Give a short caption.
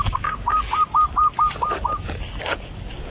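A bird calling.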